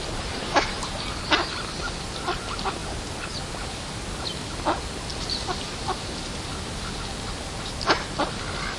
Soundscapes > Nature
Panormos Bay lake with ducks
Atmospheric recording of a lake and its inhabitants, the ducks. Some birds can be heard as well. This is a 16-bit stereo recording. Recorder used: Olympus LS-11 linear PCM recorder.
Bay, birds, field-recording, Greece, lake, Mediterranean, morning, nature, Panormos, water